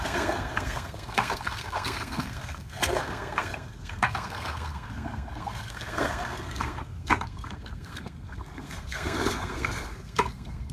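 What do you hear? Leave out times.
Hands splashing and sloshing in shallow muddy ditch water in irregular bursts, with sharp splatters and trickling, as fish are groped for by hand in the mud.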